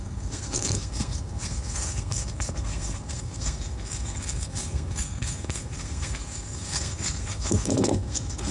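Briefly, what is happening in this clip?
Engine ball bearings handled by hand on a workbench, with small clicks and a couple of sharper knocks.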